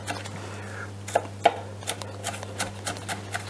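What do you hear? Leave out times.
Chef's knife chopping diced onion on an end-grain wooden cutting board.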